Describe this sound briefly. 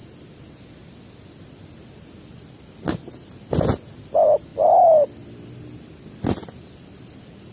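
Spotted doves cooing.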